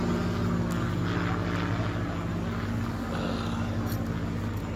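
Engine of an off-road competition buggy running steadily with a low, even drone, easing slightly in loudness over the few seconds.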